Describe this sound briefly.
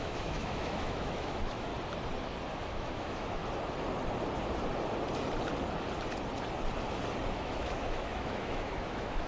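Small waves washing up on a sandy beach: a steady rushing wash with small surges.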